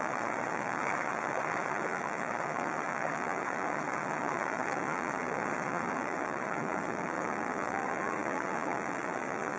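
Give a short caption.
Harsh wind noise buffeting the microphone of a bicycle-mounted compact camera while riding, a steady rushing hiss.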